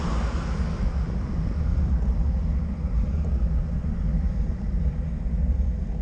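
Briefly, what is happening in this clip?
Steady low wind rumble on the microphone with road noise while travelling along the road.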